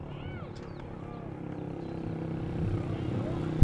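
Open-air ambience of faint, distant voices over a steady low engine hum that slowly grows louder. A single sharp knock comes just before the end.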